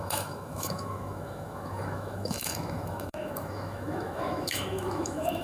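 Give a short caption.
A person chewing and biting wet brown clay that has been soaked soft with sandy water, so it barely crunches.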